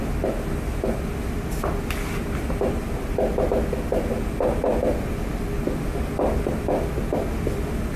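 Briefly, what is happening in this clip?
Stylus tapping and scraping on a tablet as words are handwritten, in irregular clusters of short ticks over a faint steady hum.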